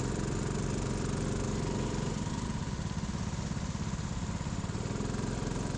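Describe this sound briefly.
Go-kart engine running at speed through a lap, its pitch climbing and dropping over and over as the throttle is opened and lifted.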